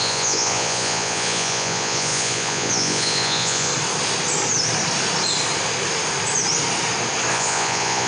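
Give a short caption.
Outdoor forest ambience: a bird calling over and over with short, high, falling chirps above a steady insect hiss.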